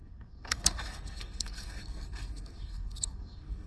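A hand screwdriver driving Torx screws through the fabric-covered plastic lower dash trim of a Smart Fortwo 451, heard as a run of irregular short scrapes and clicks.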